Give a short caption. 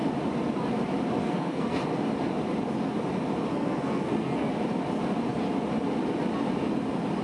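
Steady cabin noise of an Airbus A320 airliner in flight: the even rush of airflow and engine drone heard from inside the passenger cabin, with no changes.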